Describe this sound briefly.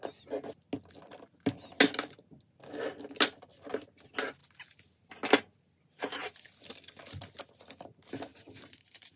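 Handling noise from a leather handbag and its straps: metal swivel clasps clicking onto the bag's rings, hardware jingling and leather rustling in irregular bursts.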